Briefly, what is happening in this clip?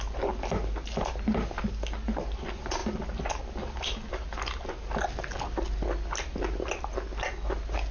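Close-up chewing and eating sounds as a man eats chicken and rice with his fingers: irregular wet mouth clicks and smacks, over a low steady hum.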